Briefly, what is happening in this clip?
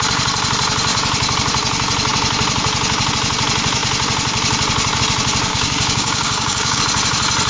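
Small single-cylinder diesel engine running steadily with a fast, even chugging as it drives an irrigation pump, over the rush of water gushing from the pump's outlet pipe into the ditch.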